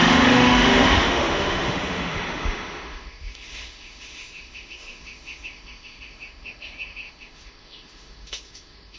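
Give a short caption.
Small motorbike's engine running at a steady pitch.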